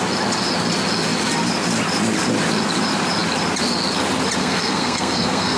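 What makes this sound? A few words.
cricket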